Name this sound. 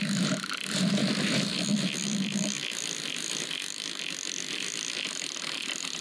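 fishing reel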